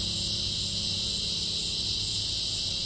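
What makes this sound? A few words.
cicada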